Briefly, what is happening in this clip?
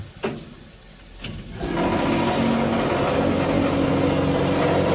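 Through-feed panel drilling machine running, a steady mechanical hum with short hisses of air from its pneumatics and a few knocks.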